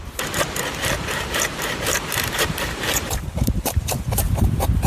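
A home-made bushcraft bow saw rasping through wood in quick back-and-forth strokes, about four a second. About three and a half seconds in it gives way to a knife shaving curls off a stick in sharp scraping strokes.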